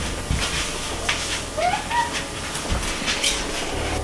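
A long-haired black-and-white cat gives one short, rising meow about two seconds in, among light clicks and taps of kitchenware as yogurt is spooned from a tub into a bowl.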